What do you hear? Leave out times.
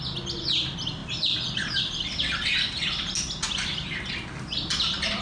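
Several days-old chicks peeping.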